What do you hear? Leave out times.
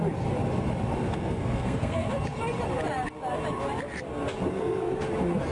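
Indistinct chatter of several voices over the steady drone of an airliner cabin, with a couple of brief handling bumps.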